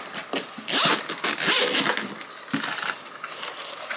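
Zipper on a hard-shell camera case being pulled open in several short, uneven strokes, with a light knock near the middle.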